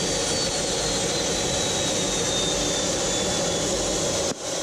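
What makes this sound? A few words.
jet engine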